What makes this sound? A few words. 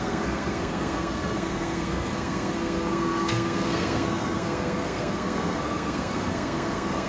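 baler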